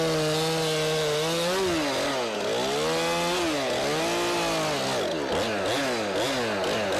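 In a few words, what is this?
chainsaw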